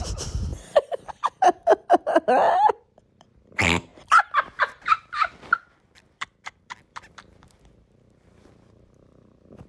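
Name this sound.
cat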